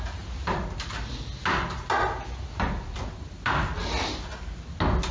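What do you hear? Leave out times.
A man's feet knocking on the rungs of a ladder as he climbs down it: about seven separate clunks at an uneven pace.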